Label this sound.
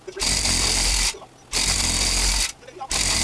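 tufting gun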